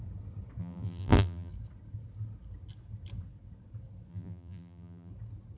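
Low rumble of a vehicle creeping slowly along a road, with one sharp knock about one and a half seconds in and scattered faint high clicks.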